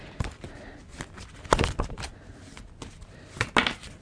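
A tarot deck being shuffled and handled by hand: a series of irregular light card clicks and flicks, loudest near the end as a card is drawn and laid down on the table.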